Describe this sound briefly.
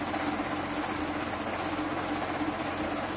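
A motor-driven machine running steadily with a fast, even rattle and a steady hum.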